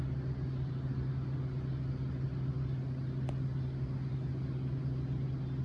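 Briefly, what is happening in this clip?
Steady low hum of a running motor or engine, unchanging.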